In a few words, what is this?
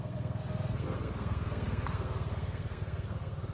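engine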